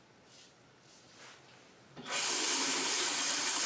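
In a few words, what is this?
razor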